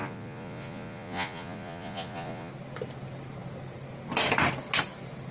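Light kitchen handling on a countertop: faint ticks, then a quick cluster of sharp clicks and clinks about four seconds in as a skewered mango is set into a clear cup and a hand lime squeezer is picked up, over a low steady hum.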